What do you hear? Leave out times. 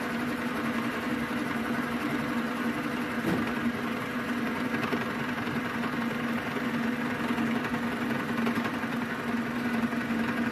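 Boring machine motor running steadily while its boring bar cuts metal inside a motorcycle cylinder bore, a continuous mechanical hum.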